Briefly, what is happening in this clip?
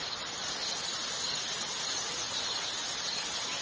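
Waterfall plunging into a pool.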